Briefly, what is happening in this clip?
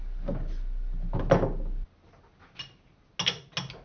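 Metal knocks and scraping as a steel disc is set into a large four-jaw lathe chuck and the jaws are tightened with a chuck key.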